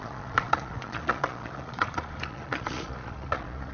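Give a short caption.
Vintage Schwinn Varsity ten-speed bicycle rolling down a hill, with irregular clicks and rattles over a low steady rumble.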